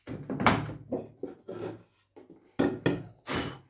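Wooden boards and tools being handled on a workbench: a run of irregular knocks and scraping rubs of wood on wood, with no power tool running.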